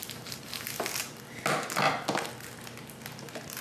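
Crinkling and rustling of a scrapbook paper pack's packaging and sheets being handled, with a few sharper crackles about halfway through.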